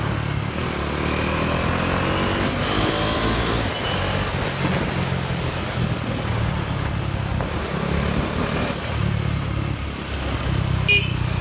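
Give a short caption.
Bajaj Dominar 400's single-cylinder engine running steadily on the move.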